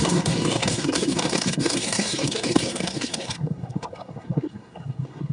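Stick (arc) welding on square steel tubing: the flux-coated electrode strikes an arc about a quarter second in and crackles steadily for about three and a half seconds, then cuts off suddenly.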